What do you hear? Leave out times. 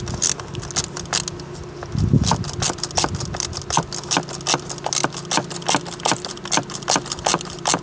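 Hands working a plastic Rain Bird sprinkler valve in its valve box as it is reassembled.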